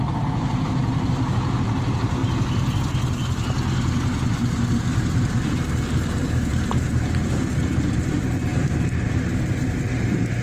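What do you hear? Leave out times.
Diesel engine of a loaded heavy dump truck running steadily as the truck drives past on a dirt track, with an even rushing noise over the engine throughout.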